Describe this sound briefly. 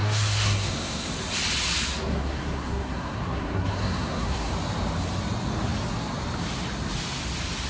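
Steady hissing and rushing shop noise around a truck being worked on for an exhaust job.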